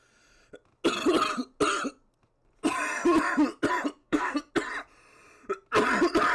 Sound effects > Human sounds and actions
HMNCough-Blue Snowball Microphone, CU Heavy Nicholas Judy TDC
Blue-Snowball, heavy, Blue-brand, male, human, cough